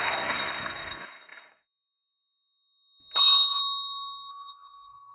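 Applause fading out over the first second and a half, then silence, then a single ding of a hand bell about three seconds in, ringing out slowly.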